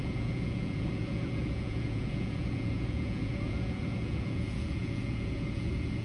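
Steady cabin noise inside an airliner rolling along the ground after landing: an even low rumble with a faint steady high whine.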